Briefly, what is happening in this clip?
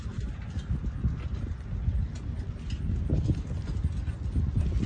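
A bicycle ride heard through a phone clamped to the handlebars: wind rumble on the microphone with scattered knocks and rattles as the mount shakes over bumps in the sidewalk.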